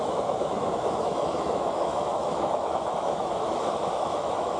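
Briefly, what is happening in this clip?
Indian Railways WDM-3A ALCO diesel locomotive passing close at speed.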